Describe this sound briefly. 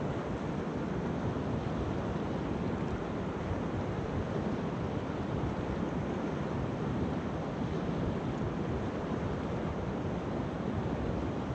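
Mountain river water rushing steadily around a pebble bed, an even, unbroken rush of flowing water.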